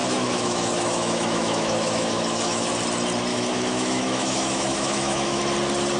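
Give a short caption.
Small electric motor of a miniature model wheat thresher running with a steady whine.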